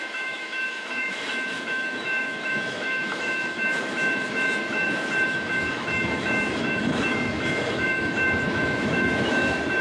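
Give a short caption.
BNSF freight train rolling past, its steel wheels rumbling and clicking over the rail joints.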